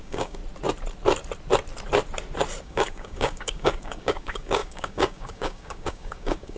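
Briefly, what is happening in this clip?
Close-miked crunching and chewing of kkakdugi (cubed radish kimchi).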